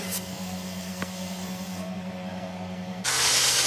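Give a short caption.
Water hissing from a hose spray nozzle in a pet-grooming bath tub over a steady motor hum.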